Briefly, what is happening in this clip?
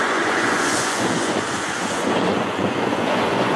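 Jet engines of an Airbus A320-family airliner on final approach with gear down.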